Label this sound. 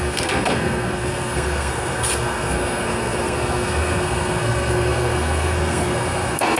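machine hum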